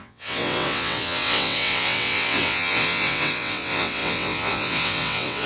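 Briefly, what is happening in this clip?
Cordless drill running in repeated bursts, driving a long extension bit deep into the foam-and-fiberglass hull of a boat.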